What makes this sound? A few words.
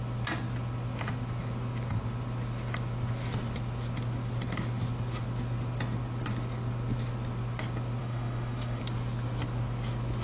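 screwdriver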